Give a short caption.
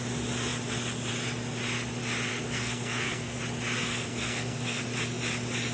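Airbrush spraying black water-based paint.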